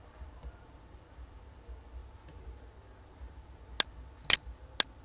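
Computer mouse clicking over a steady low hum: a few sharp single clicks starting about four seconds in, at about half-second intervals, two of them as quick double clicks.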